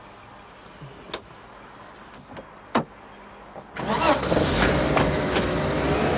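Car engine running steadily as a sedan pulls away, entering loudly about three and a half seconds in after a few faint clicks. A car door shuts with a knock just after the engine sound starts.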